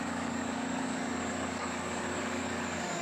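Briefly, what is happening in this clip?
The 1986 Champion 740 grader's six-cylinder Cummins diesel runs while its hydraulics work the snow wing. The engine note dips and recovers several times under the hydraulic load, over a high whine that sinks and climbs again with it.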